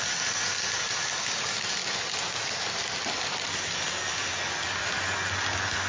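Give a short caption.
N-scale model passenger train running on the layout's track: a steady hiss of wheels on rail under a low motor hum, with many small clicks.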